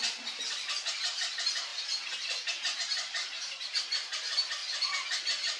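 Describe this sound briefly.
Birds calling in an egret nesting colony: a fast, dense ticking chatter that runs on without a break.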